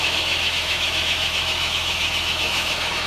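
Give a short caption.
Tractor-driven Foley Belsaw circular sawmill: the engine and spinning blade run steadily.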